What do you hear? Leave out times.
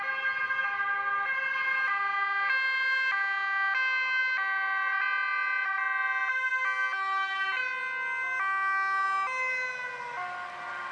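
Dutch police cars' two-tone sirens, the pitch stepping back and forth between two notes as the cars drive past.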